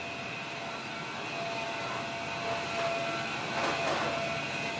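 Steady mechanical whine over a hiss, like a motor or fan running, with a brief louder noisy burst about three and a half seconds in.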